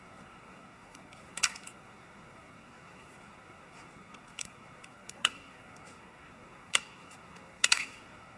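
Large scissors snipping through the shell of a narrow-clawed crayfish (Astacus leptodactylus), cutting forward along the carapace. About six sharp, irregularly spaced snips, the last two in quick succession.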